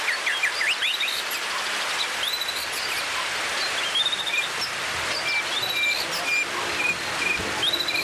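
White-rumped shama singing varied whistled phrases: quick falling notes at first, rising whistles about a second in, then a short note repeated about twice a second through the second half. Under it runs a steady hiss of rain.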